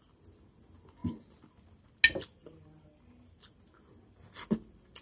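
Close-up mouth sounds of eating fish by hand: a few scattered wet lip smacks and clicks while chewing and sucking on fish bones and fins. The sharpest click comes about two seconds in, and a small cluster comes near the end.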